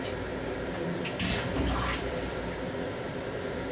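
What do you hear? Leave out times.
Toilet in an M7 railcar restroom flushing: water rushing in its stainless-steel bowl over the steady rumble of the train, with a few sharp clicks.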